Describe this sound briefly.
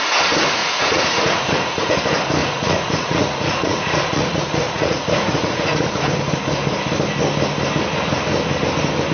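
Chevrolet Corsa's 2.0 8-valve four-cylinder engine heard from behind at the tailpipe, running through a newly fitted exhaust manifold.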